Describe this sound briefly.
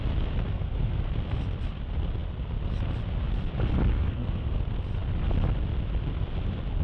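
Loud, steady wind rush on the onboard camera's microphone of a TW-747 model Cessna in flight, mostly low rumble.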